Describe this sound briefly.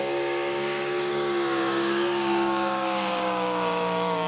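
Chevrolet square-body pulling truck's engine running at high, steady revs under load as it drags the sled.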